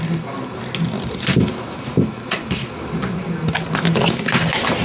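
A cat playing on a hard kitchen floor: scattered taps, scuffs and clicks of paws and claws, getting busier near the end as it rolls onto its side beside a plastic bag.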